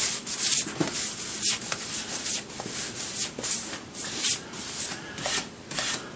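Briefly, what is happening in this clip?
Paintbrush strokes laying water-based polyurethane onto a wooden workbench top.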